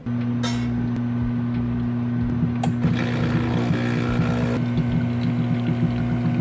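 Home espresso machine's pump humming steadily while pulling a shot of espresso, with a light rattle over the hum; it starts just after the beginning.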